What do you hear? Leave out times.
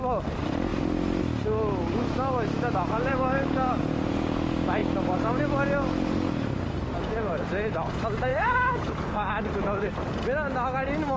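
Dirt bike engine running under way.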